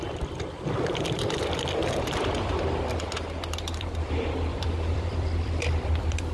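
Irregular light clicks and taps from footsteps and handling while walking over paving and a wooden deck, over a steady low hum.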